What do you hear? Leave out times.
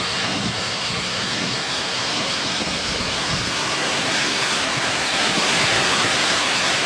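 Waterfall pouring down a rock face onto stones.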